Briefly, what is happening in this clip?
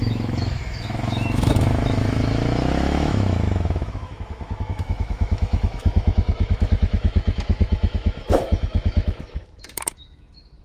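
Honda NX650 Dominator's single-cylinder four-stroke engine.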